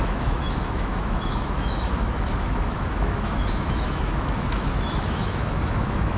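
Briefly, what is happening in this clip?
City street traffic.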